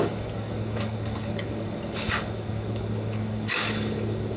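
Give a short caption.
Gunshots on an outdoor shooting range.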